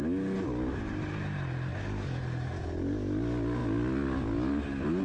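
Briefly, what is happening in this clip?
KTM four-stroke motocross bike engine revving hard while it is ridden, its pitch rising and falling again and again as the rider accelerates, shifts and slows into corners.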